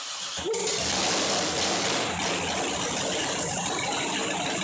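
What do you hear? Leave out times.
Swamp buggy's 468ci Chevy big-block V8 being started.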